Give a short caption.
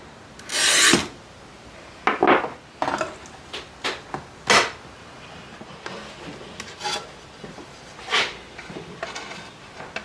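A glass cutter scoring a pane of wavy restoration glass along a steel rule.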